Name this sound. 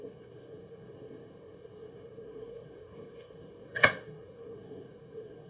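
fork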